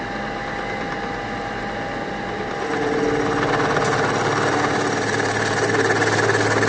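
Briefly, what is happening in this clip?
CNC milling machine running, its spindle and cutter milling lead.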